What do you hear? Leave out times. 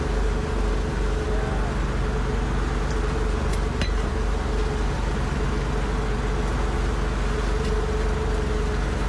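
A boat's engine running steadily at constant speed, a loud, even drone with a steady hum and no change in pitch.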